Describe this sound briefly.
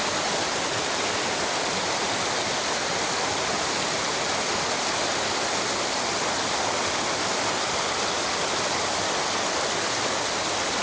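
Loud, steady rushing of a mountain stream's water tumbling over rocks.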